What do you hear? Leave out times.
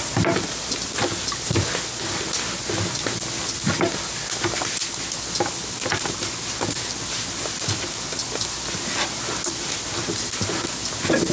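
Tortilla dough being patted flat by hand and rolled out with a wooden rolling pin on a floured wooden tabletop: irregular soft taps and knocks.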